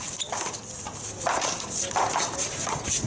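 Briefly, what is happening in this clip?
One-wall paddleball rally: a rubber ball repeatedly smacked by paddles and off a concrete wall, making sharp hits that come again and again throughout, with spectators talking.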